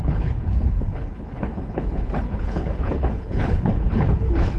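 Wooden railroad passenger coach rolling along the track, heard through its open window: a steady low rumble with irregular clicks and knocks from the wheels on the rails and the car rattling.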